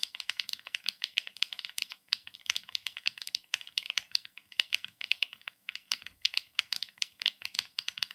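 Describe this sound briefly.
Continuous typing on a Zoom75 mechanical keyboard with stock factory-lubed HMX Swift linear switches, a polycarbonate plate, case foam only, lubed stabilisers and MW Calico keycaps. It makes a dense, rapid run of keystrokes with the signature HMX clackiness and somewhat deeper thocks than usual.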